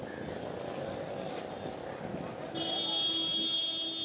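Busy street traffic noise, then a vehicle horn sounding one long steady honk starting nearly three seconds in.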